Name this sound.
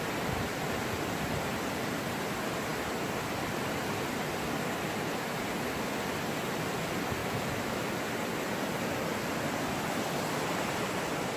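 stream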